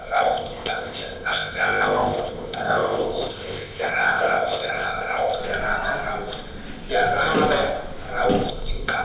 cologne, museum ludwig, media works
here: Andreas Fischer - Rabenrohr - Sound Installation 2007
media works at the contemporary art museum ludwig
Cologne, Germany